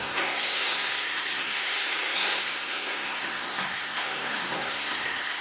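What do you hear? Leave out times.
Workshop noise at a metal-forming press in an aluminium cookware plant: a steady hiss, broken by short loud hissing bursts.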